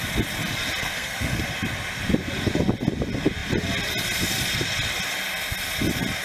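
Narrow-gauge steam locomotive standing and hissing steadily. An irregular low rumble comes and goes underneath, heaviest about two to four seconds in.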